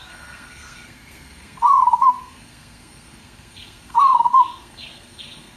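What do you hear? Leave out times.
Zebra dove calling.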